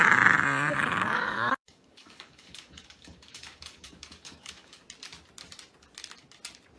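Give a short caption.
A pit bull-type dog makes two long groaning vocalisations, each sliding down in pitch, with a short silence between.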